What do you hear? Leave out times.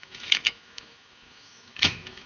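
Manual spring-loaded desoldering pump (solder sucker) being cocked and fired while solder is melted off the pins of an STK amplifier IC: a series of sharp clicks and snaps.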